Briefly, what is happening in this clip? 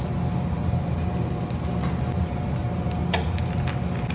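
Brown sugar and butter sizzling faintly in a cast iron skillet as peeled mandarin oranges are set into it.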